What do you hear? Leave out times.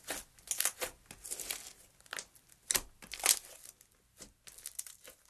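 Clear slime mixed with blue eyeshadow being stretched and pulled apart, giving a run of irregular sticky crackles and pops.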